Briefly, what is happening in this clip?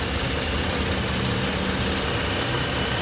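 BMW TwinPower Turbo engine idling steadily, heard up close in the open engine bay.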